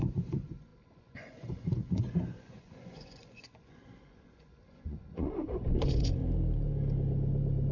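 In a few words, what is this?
diesel engine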